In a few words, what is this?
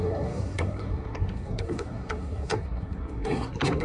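car engine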